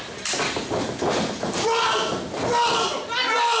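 A single sharp impact about half a second in as the wrestlers grapple in the ring, followed by people shouting.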